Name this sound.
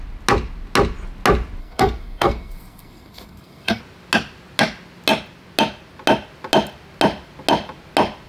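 tool on wood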